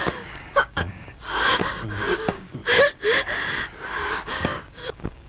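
A woman and a man breathing hard and gasping, in uneven breaths about once a second with short moaning catches in the voice.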